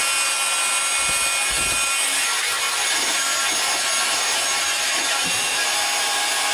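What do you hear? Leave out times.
Hot-air blower running steadily, a fan hiss with faint steady whining tones, heating the door's plastic vapour barrier film so its old adhesive will stick again. A few faint knocks and rubs from handling the film.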